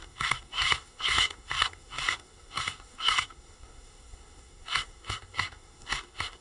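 Airsoft gun firing single shots as sharp cracks, about two a second: eight shots, a pause of about a second and a half, then six more.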